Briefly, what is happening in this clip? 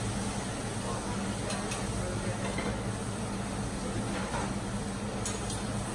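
Noodles, tofu and vegetables sizzling on a large round flat-top Mongolian barbecue grill as a cook stirs and scrapes them with long metal spatulas, with scattered sharp clicks of the spatulas on the griddle over a steady low hum.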